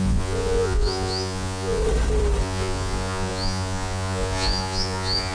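Birds calling faintly. A low pitched call comes in short notes during the first half, and small birds give high, short chirps that come more often near the end.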